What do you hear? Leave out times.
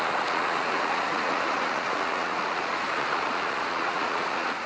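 Stream water rushing and splashing in white-water rapids over a rocky ledge: a steady, even rush of water.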